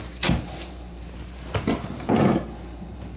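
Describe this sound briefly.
A few knocks of a knife on a wooden cutting board as a pita-crust pizzette is cut and handled.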